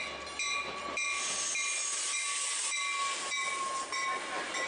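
Metra bilevel commuter train rolling past close by, its wheels rushing and clicking over the rails, loudest about a second or two in as the leading cars go by. A steady repeating ding, about two a second, sounds over it.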